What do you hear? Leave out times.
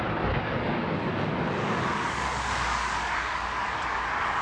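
Airbus A380's four jet engines rumbling as it rolls along the runway, with wind buffeting the microphone.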